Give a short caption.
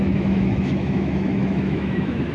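Steady mechanical running hum with one constant low drone, an engine or motor idling without change in speed.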